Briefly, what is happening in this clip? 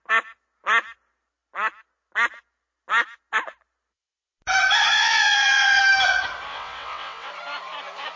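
A mallard duck quacking in a quick run of short calls that fade out.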